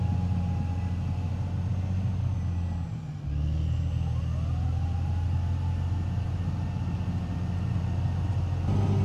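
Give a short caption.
Caterpillar D6R XL crawler bulldozer's diesel engine running steadily as the dozer works through loose soil.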